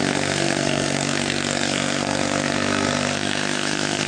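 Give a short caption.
Modified garden tractor's engine at full throttle pulling a weight-transfer sled.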